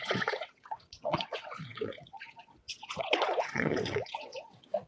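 Pond water splashing and dripping as it is scooped up in cupped hands and poured over a forearm, falling back into the pond, in two main bursts, one at the start and one about three seconds in, with small drips between: washing the arms in wudu ablution.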